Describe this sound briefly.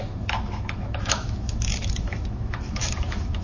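Hand ratchet on a long socket extension clicking in short, irregular runs as a bracket bolt is backed out.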